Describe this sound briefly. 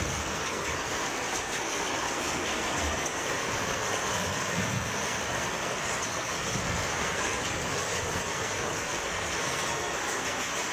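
Heavy rain mixed with hail falling, a dense steady hiss of drops and hailstones striking the ground and nearby surfaces.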